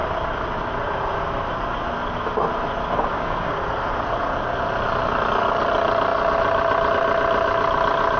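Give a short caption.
1.9L ALH TDI four-cylinder diesel idling steadily as it warms up to open a newly fitted thermostat and push air out of the cooling system.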